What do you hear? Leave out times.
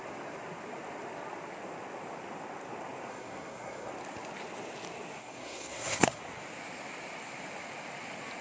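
Shallow river water rushing steadily over rocks and small rapids.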